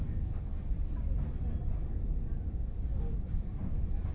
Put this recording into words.
Taichung Line, from Fengyuan Station to Taiyuan Station, Zoom H4n + Soundman OKM II